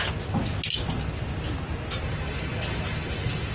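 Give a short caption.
Hand tools worked against a truck's rear brake drum.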